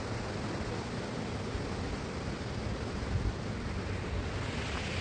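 Steady wind noise on the microphone: an even rushing hiss over a low rumble, growing a little brighter near the end.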